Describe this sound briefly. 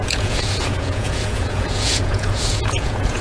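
Close-miked mouth sounds of drinking from a mug and swallowing.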